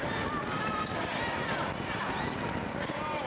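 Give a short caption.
Spectators and people courtside talking and calling out in a gymnasium during a basketball game, with a ball bouncing on the court.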